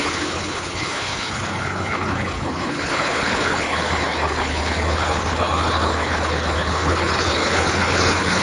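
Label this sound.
garbage truck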